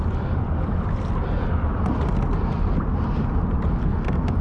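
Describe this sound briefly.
Steady wind rushing over the microphone, with water lapping at the kayak.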